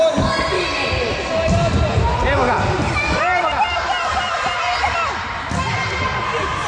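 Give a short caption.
A handball bouncing and thudding on a wooden sports-hall floor during a children's match.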